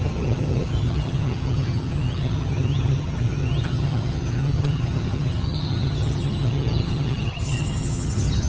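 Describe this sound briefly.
Small birds chirping on and off throughout, over a faint steady hum and a low rumble.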